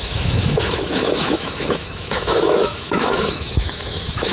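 Steel spoon stirring and scraping thick masala gravy around a metal pot, with a few sharp clinks against the pot's side, while the gravy sizzles in its oil as it fries down.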